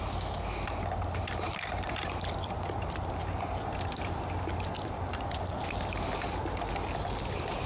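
Cherry leaves and twigs rustling and stems snapping as cherries are picked by hand from the tree: scattered small clicks and crackles, a short cluster about one and a half seconds in, over a steady low rumble.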